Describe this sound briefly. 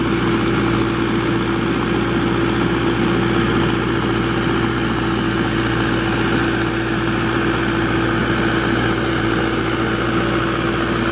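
Same Explorer 90 tractor's diesel engine running steadily under load while it pulls a five-shank subsoiler through the soil.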